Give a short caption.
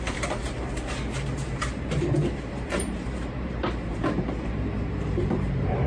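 Dishes and utensils clinking and knocking against each other and the sink while being hand-washed.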